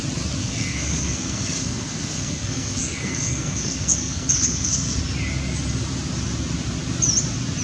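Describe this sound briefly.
Steady low outdoor rumble with small birds calling over it.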